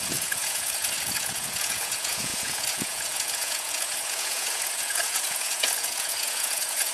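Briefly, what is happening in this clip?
Steady rolling noise of a bicycle ride on an asphalt path, with gusty low rumbles and a few sharp knocks.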